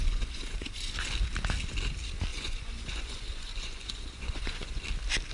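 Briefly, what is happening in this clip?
Footsteps crunching on glacier ice, with scattered clicks, over a low rumble of wind on the microphone.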